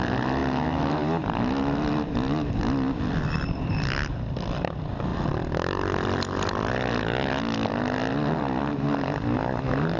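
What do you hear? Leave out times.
Racing quad's engine heard from the rider's helmet, revving up and falling back over and over as it accelerates and shifts. Occasional sharp knocks cut through.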